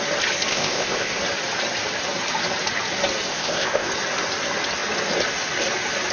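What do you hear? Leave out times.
Tap water running steadily and splashing onto a wooden cutting board and a halfbeak, as a cotton-gloved hand rubs the fish clean under the stream.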